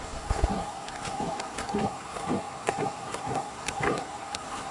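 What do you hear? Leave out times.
A table-mounted router runs steadily while an acrylic pickguard is fed past the bit.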